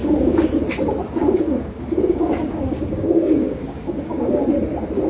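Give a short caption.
Domestic pigeons cooing continuously, several calls overlapping.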